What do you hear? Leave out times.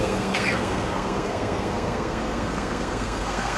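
Town street traffic.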